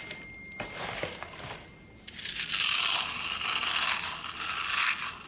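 Corn flakes being crushed between the hands and crumbled over a casserole: a dry, crackling crunch that grows louder and denser about two seconds in.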